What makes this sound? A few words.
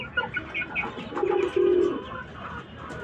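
pigeon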